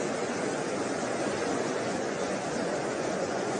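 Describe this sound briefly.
A steady, unbroken rushing noise of surf and storm wind, even throughout with no distinct gusts, crashes or other events.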